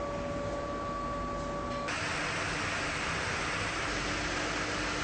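Steady factory machinery noise with a high, even whine. About two seconds in it changes abruptly to a hissier machine noise with a low steady hum.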